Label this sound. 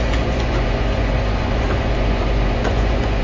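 hum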